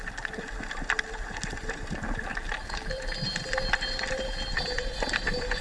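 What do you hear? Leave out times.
Underwater sound picked up by a camera submerged on a coral reef.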